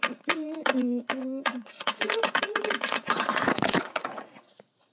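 A tune of short held notes under rapid clicking and tapping, ending in one loud crash about three and a half seconds in.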